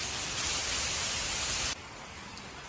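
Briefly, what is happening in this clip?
Heavy rain falling, with water pouring off a roof eave in a loud steady hiss.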